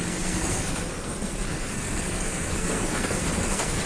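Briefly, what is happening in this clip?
City bus's diesel engine running as the bus is driven, heard from the driver's seat, with road and body noise.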